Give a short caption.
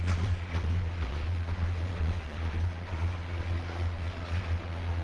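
Loaded CSX coal hopper cars rolling past close by: a steady low rumble of steel wheels on rail.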